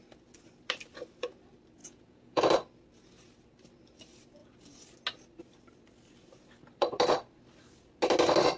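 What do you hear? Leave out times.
Silicone spatula scraping thick pumpkin batter out of a ceramic mixing bowl into a glass loaf pan, with light clinks of utensil on dish.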